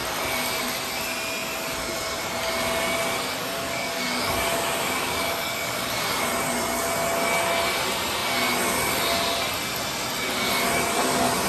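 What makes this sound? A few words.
vacuum cleaner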